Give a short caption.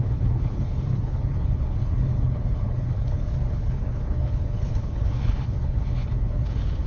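Several Victorian T-class diesel-electric locomotives hauling a freight train past, giving a steady low rumble.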